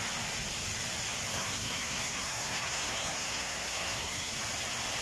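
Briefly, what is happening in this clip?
Rain falling steadily, an even hiss without break, with drops splashing on a hard paved courtyard floor.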